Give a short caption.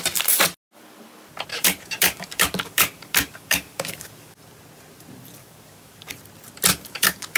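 Slime pressed, squeezed and pulled by hand, giving quick clicks and pops.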